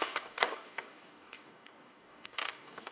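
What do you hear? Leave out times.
Stand mixer kneading stiff dough in a steel bowl.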